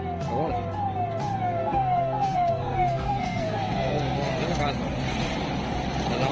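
Siren of a motorcade's escort vehicle, a rising whoop that repeats about twice a second and stops about three and a half seconds in. The convoy's cars then pass close by with a rush of engine and tyre noise.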